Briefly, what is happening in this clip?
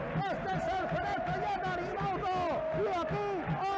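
A man's voice shouting excitedly without a break over a futsal goal, with crowd noise from the stands underneath.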